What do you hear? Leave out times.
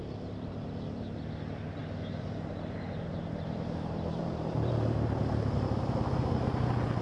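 Small ATV engine running as it is ridden along a gravel driveway, the pitch rising and falling with the throttle.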